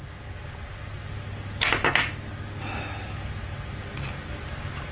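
Steady low hum of a small restaurant room, with a quick clatter of tableware about two seconds in: two or three sharp knocks close together.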